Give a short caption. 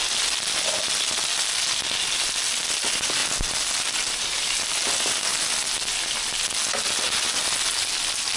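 Chicken pieces sizzling in oil and barbecue glaze in a frying pan, a steady hiss.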